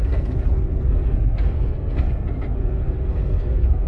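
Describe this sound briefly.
Steady low rumble of a double-decker coach on the move, heard inside the upper-deck cabin.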